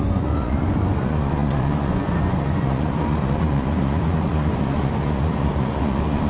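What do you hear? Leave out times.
Onboard sound of a hypercar at full throttle from a standing start to about 240 mph.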